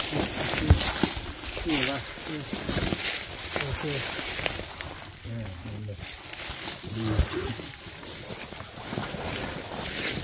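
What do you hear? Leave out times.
Footsteps and rustling of leaves and brush as people walk slowly through woods, with irregular crunches and snaps of twigs over a steady high-pitched hiss.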